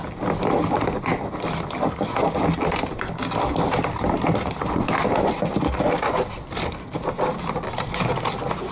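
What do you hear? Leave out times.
Scattered small clicks, taps and rustling of hands easing an RC receiver and its bundle of wires up into the cavity under a 1/16 scale model truck's cab.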